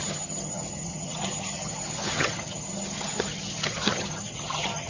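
Someone moving through wet reeds: scattered rustles, clicks and soft sloshing, over a steady high-pitched drone and a low hum.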